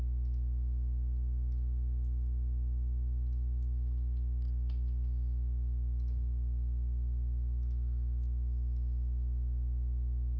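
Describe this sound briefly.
Steady low electrical hum, with scattered computer keyboard typing and mouse clicks.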